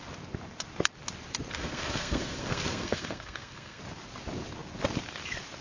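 An egg being cracked on the rim of a small camping pot: a few sharp taps close together about half a second in, over a steady hiss of wind.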